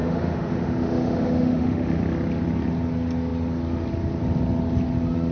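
An engine running steadily, a constant drone at one even pitch.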